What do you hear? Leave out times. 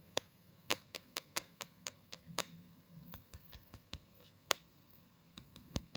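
Close-up ASMR tapping on a small black card.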